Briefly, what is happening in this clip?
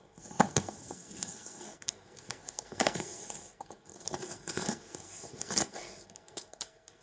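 Box cutter slicing the packing tape on a cardboard monitor box, with tape tearing and cardboard rustling as the box is opened. The sound comes as a run of short scraping rips and clicks.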